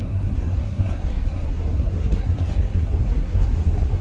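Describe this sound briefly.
Steady low rumble of a Nissan NV350 van on the move, heard from inside the cabin: engine and road noise while driving.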